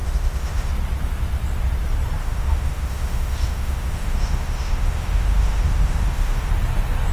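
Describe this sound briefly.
Small woodland birds chirping and calling over a steady low rumble: many short high chirps.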